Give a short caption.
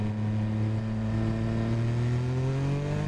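MV Agusta Superveloce 800's inline three-cylinder engine and exhaust under way, heard through an external microphone.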